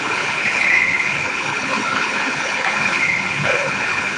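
Steady sizzling hiss from a large hot dosa griddle as rounds of dosa batter cook on it and more batter is poured on.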